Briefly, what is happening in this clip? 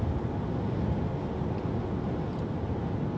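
Steady road and engine noise inside a moving car's cabin: an even, unbroken low rumble.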